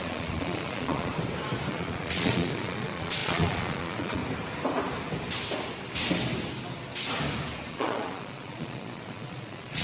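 Automatic rice-ball forming machine and its conveyor running: a steady mechanical noise with sharp knocks at irregular spacing, about one a second.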